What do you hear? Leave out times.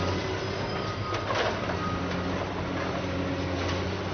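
Diesel excavator running steadily while demolishing a brick building, with high metallic squeals coming and going and scattered sharp knocks and cracks from breaking debris.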